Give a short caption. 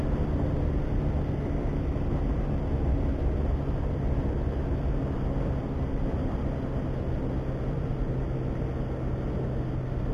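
Yamaha Factor 150's single-cylinder four-stroke engine running flat out at a steady pitch in fifth gear at about 130–140 km/h, with heavy wind rush over the handlebar-mounted microphone.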